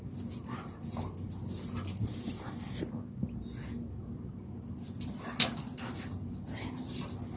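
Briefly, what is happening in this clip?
Two dogs, a blue pit bull and a black-and-tan dog, sparring at close quarters.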